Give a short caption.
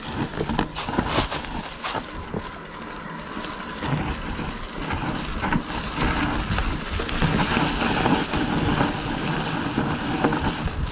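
Wind buffeting a moving camera's microphone during a ride, with frequent short knocks and rattles from rough ground.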